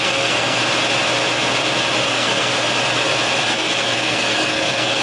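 Forge blower running steadily, forcing air into a charcoal fire: an even rush of air with a faint low hum, the fire driven hard to heat steel toward melting.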